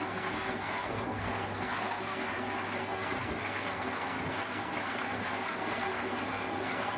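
Machinery running steadily in a workshop: a constant rushing noise over a low, even hum.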